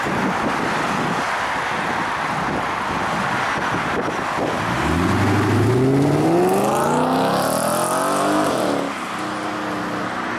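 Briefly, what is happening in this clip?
Nitrous-equipped Lexus IS F's 5.0-litre V8 accelerating hard.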